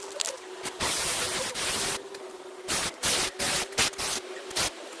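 Irregular bursts of hissing, from a fraction of a second to about a second long, over a faint steady hum.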